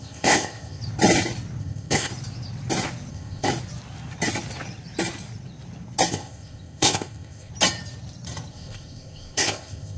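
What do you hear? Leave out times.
Hoe chopping at weeds in the ground.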